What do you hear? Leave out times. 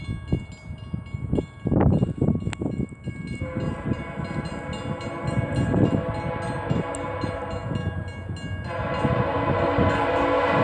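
VIA Rail passenger train's diesel locomotive horn sounding a series of long and short blasts.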